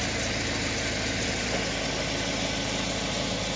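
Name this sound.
skidder engine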